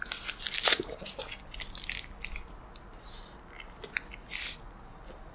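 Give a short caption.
A double cheeseburger being bitten into and chewed close to the microphone.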